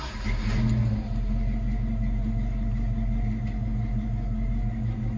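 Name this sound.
car engine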